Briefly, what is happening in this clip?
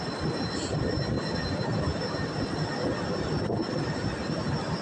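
Drilling rig machinery running with loud, steady noise and a constant high-pitched whine.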